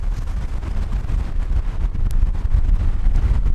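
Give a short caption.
Wind buffeting the microphone with a heavy low rumble.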